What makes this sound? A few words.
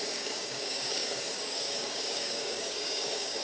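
gas torch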